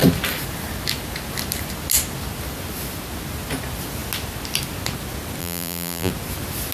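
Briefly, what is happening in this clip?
Plastic Lego bricks being handled and pressed together, with scattered sharp little clicks and taps.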